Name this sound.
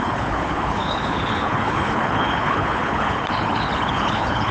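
golf putt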